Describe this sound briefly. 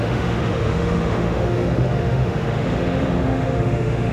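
Digger engine running steadily.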